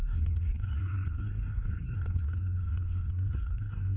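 Off-road vehicle's engine running steadily at low speed, a strong low rumble heard up close from its bonnet, with a fainter high whine above it.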